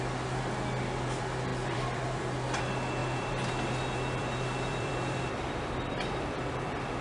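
Steady machine hum and hiss of a factory assembly line with a few light clicks. A faint high whine joins about two and a half seconds in, and it and the low hum both cut off about five and a half seconds in.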